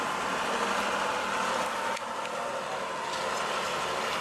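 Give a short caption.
Mercedes Unimog's engine running steadily under load as the truck crawls up a steep off-road slope.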